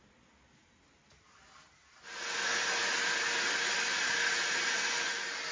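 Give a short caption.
Cordless drill boring masonry holes through a timber bottom plate into a concrete slab. It runs in three bursts.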